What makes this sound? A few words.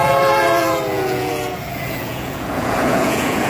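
freight train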